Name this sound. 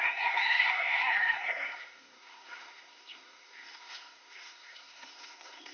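rooster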